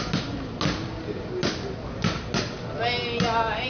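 Basketball dribbled on a hard polished floor: about eight sharp bounces at an uneven pace.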